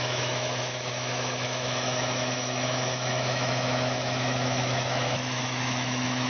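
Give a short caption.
A STIHL backpack mist blower's two-stroke engine running steadily, with the rush of its air blast, as it sprays disinfectant.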